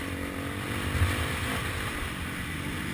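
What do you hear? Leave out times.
Motocross bike engine heard from on the bike, revving up and falling back again and again as it is ridden around a dirt track, with wind buffeting the microphone.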